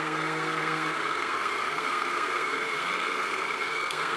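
Electric blender motor running steadily with a constant whine, blending mango pieces with a little milk, then switched off and cutting out abruptly at the very end.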